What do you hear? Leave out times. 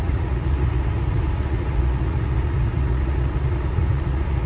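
Steady low rumble of a car engine idling, heard from inside the cabin, with a few brief sharp clicks over it.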